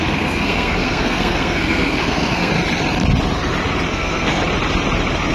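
Steady running noise of the wheat-cutting machine, with a low rumble under a hiss. A brief thump comes about three seconds in.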